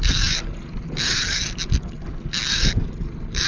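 Fishing reel sounding in four short bursts of high whirring while a fish is fought up from the bottom, over a low rumble.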